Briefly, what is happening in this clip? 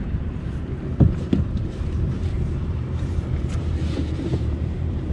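Steady low engine rumble from a motor running somewhere nearby, with a few sharp knocks against the plastic kayak hulls.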